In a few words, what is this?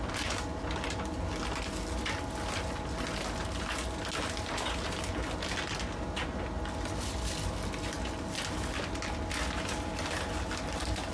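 plastic bag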